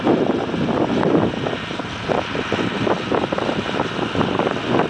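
Massey Ferguson 3085 diesel tractor working under load as it pulls an Amazone Catros disc harrow across dry soil, heard with a rough, gusting wind rush on the microphone over it.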